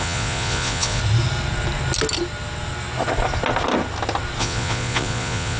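Small metal clicks and clinks of an Allen wrench working the power steering pump's mounting bolts, sharpest about two and about three and a half seconds in, over a steady low hum.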